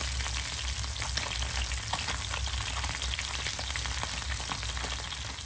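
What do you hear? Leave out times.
Whole galunggong (round scad) pan-frying in hot oil until crisp, a dense sizzle with fine spitting crackles.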